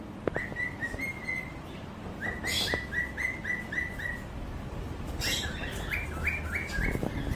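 A bird chirping in three quick runs of short, repeated notes, about four a second.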